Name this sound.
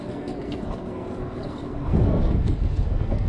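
fishing reel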